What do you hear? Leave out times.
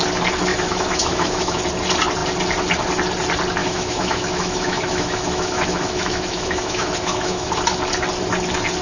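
Beef curry bubbling and sizzling in a frying pan as the beef braises in the liquid it has released: a steady simmering hiss with small scattered crackles. A faint steady hum runs underneath.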